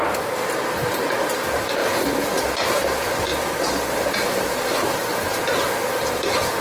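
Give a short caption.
Wooden spatula stirring and scraping in a wok, tossing sauce-coated fried shiitake strips and sesame seeds, with many short scrapes and clicks over a light sizzle.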